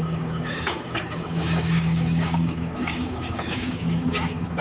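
Steady high-pitched chorus of forest insects, with faint irregular knocks of footsteps on the stair treads.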